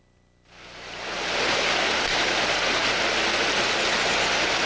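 Creek water running over rocks, fading in after a moment of silence and then steady, with a single sharp click about two seconds in.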